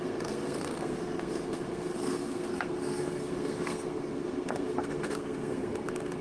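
Glossy yearbook pages being handled and turned by hand: paper rustling with a few sharp ticks, the loudest about two and a half seconds in, over a steady low hum.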